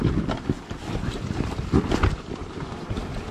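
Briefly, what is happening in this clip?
KTM XC 300 two-stroke dirt bike being ridden, its engine rumbling under heavy wind buffeting on the microphone, with scattered knocks and rattles from the bike.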